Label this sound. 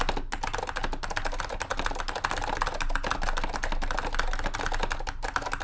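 computer keyboard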